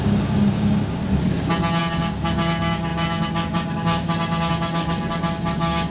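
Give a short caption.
Bus diesel engine running steadily, heard from the driver's cab, with a horn sounded over it.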